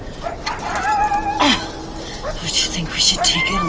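A woman's close, high-pitched whimpering and murmuring vocal sounds with sharp breaths, and a few spoken words near the end.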